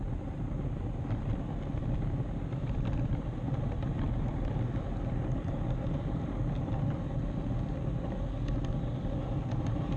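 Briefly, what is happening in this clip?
HO scale model train running along the layout's track, heard from the camera car riding it: a steady rumble of motor and wheels on rail with occasional faint clicks.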